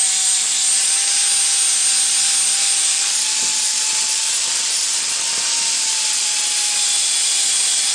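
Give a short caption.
Angle grinder with an abrasive disc running under load, grinding rust off a steel scissor blade: a loud, steady whine that wavers a little in pitch.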